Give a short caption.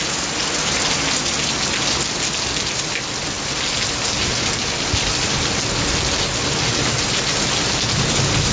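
Rain falling steadily in a thunderstorm.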